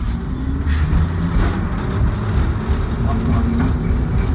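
LVS-86K tram running along the track, heard from inside: a steady rumble of wheels on rail with a low motor hum and a few short clicks.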